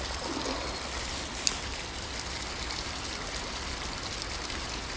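Small river running steadily, an even rushing trickle of flowing water, with one sharp click a little under two seconds in.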